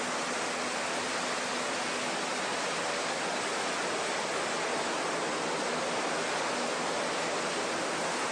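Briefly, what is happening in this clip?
LCAC hovercraft running on its air cushion: a steady, even noise of its gas turbines, ducted propellers and the spray thrown up by the cushion.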